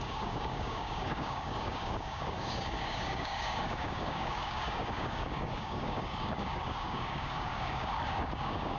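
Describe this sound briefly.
Steady wind rush buffeting the microphone of a road bike's camera at about 25 mph, mixed with the hum of riding on asphalt.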